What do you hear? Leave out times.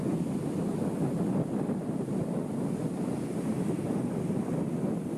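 Strong wind blowing across the microphone as a steady rough noise, over the wash of surf breaking on the beach.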